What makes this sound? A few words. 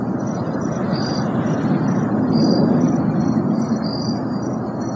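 insect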